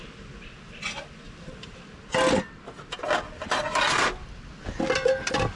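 Dishes and eating utensils clinking and clattering in a run of separate knocks, the loudest clatter about two seconds in.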